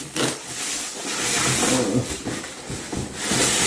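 Plastic wrapping rustling and styrofoam packing rubbing as a packed machine is pulled up out of a wooden crate, in uneven surges with two louder stretches.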